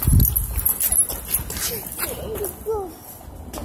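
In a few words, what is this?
RC helicopter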